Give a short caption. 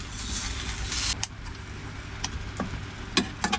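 Food cooking in a pot, sizzling as it is stirred, with occasional short clinks of the utensil over a steady low hum.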